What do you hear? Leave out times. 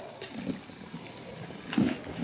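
Light water splashing and lapping at a small boat's side.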